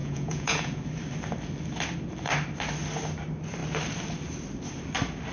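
Bubble-wrapped, taped parcel being slit open with a mini cutter: plastic crackling with a handful of sharp, irregular clicks and snaps.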